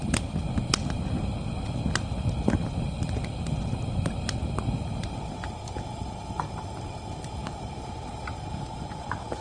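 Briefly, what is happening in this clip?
Campfire burning: wood crackling with scattered sharp pops over a steady low rustle of flame.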